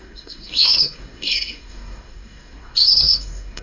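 A small bird chirping in three short bursts of quick, high-pitched chirps.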